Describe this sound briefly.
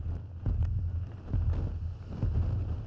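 Cyclone-force wind buffeting the microphone in strong gusts, a loud, surging low rumble.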